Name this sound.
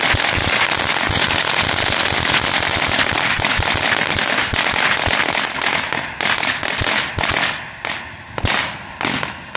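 firework fountain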